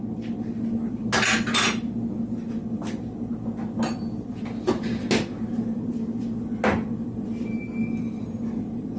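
Kitchen utensils and dishes clinking and knocking: two sharp clinks about one and a half seconds in, then several lighter knocks, over a steady low hum.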